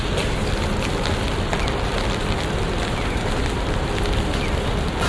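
Light rain falling on wet pavement: a steady hiss with scattered ticks of individual drops.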